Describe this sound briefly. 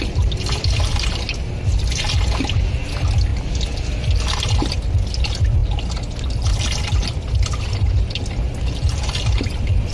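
Engine coolant trickling and splashing out of the opened radiator drain petcock of a 2003 Camry in irregular drips and pours, over a steady low rumble of outdoor city background noise.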